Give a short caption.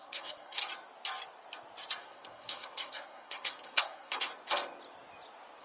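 Welding rod tapped and scratched against a steel frame, making a string of irregular sharp metallic clicks. No arc strikes, because the flux coating on the rod's tip has not been filed off.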